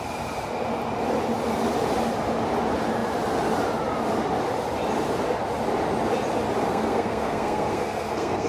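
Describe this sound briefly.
A JR Yamanote Line electric commuter train running past the platform.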